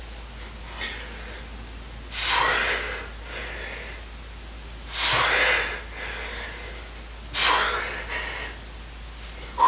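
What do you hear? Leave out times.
A man breathing hard through a resistance-band arm exercise.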